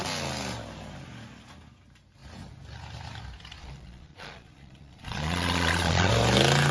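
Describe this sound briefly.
Lifted pickup truck's engine revving hard in about five long bursts, each climbing and falling in pitch, as its oversized mud tyres churn through deep mud and water and claw up a creek bank.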